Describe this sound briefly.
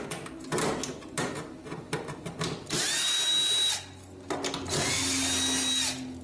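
Cordless drill-driver backing screws out of a furnace's sheet-metal burner cover plate. Light clicks and knocks come first.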